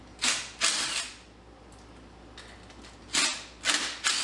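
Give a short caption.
Handheld cordless power tool run in four short spells of bursts, backing out the bolts that hold an adapter on a Turbo 350 transmission.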